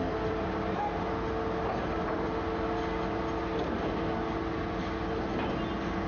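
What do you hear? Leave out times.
Wind buffeting the microphone with a low rumble.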